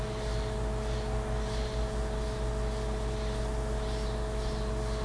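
Steady background hum: a low rumble with two constant tones and a hiss over it, unchanging throughout.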